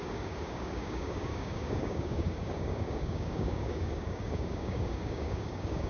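Wind buffeting the microphone over the steady wash of breaking ocean surf: a continuous low rumbling rush with no distinct events.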